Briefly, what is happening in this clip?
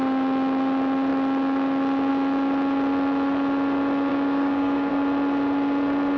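A 2019 Yamaha Tracer 900's inline three-cylinder engine with an Akrapovic full titanium exhaust, under full-throttle acceleration. Its pitch climbs.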